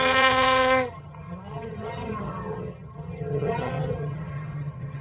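Snowmobile engine held at high revs with a steady whine, cutting off sharply about a second in. It is followed by revs that rise and fall as the sleds work through deep powder.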